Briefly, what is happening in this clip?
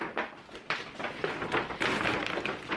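Paper shopping bag of groceries rustling and crinkling in irregular bursts as it is handled and set down on a counter.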